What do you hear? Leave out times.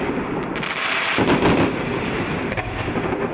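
A 100-shot fan-pattern firework cake with 30 mm tubes firing.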